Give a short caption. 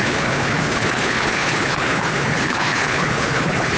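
Indoor fountain with thin water jets arcing onto a flat stone surface: a steady splashing rush with a few sharper splats of falling water.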